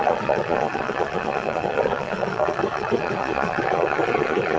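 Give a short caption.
Steam wand of a Farberware Dual Brew espresso and coffee maker frothing milk in a glass mug: steady hissing.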